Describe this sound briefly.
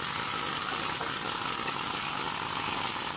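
Pneumatic chipping hammer running steadily, hammering rust off the steel of a ship's gangway.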